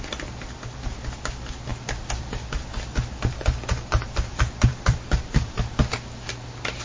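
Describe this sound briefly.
A wet natural sponge dabbed over and over through a stencil onto a paper page on a table.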